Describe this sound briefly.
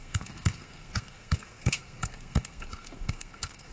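Stone pestle (nora) crushing garlic cloves on a stone grinding slab (sil).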